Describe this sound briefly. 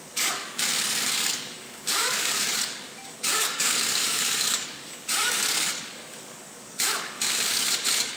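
Pneumatic impact wrench at a wheel, run in about ten short bursts.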